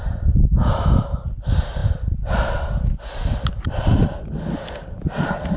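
A person panting hard from the effort of climbing a steep trail: quick, even breaths, a little more than one a second, over a low rumble.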